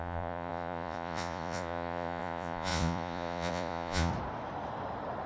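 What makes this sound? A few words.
door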